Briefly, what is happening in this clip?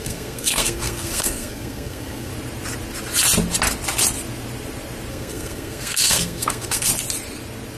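Pages of a large hardcover book being turned by hand: a string of short paper rustles and swishes, one page after another.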